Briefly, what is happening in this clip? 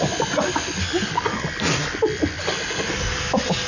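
Soft handling clicks and rustles.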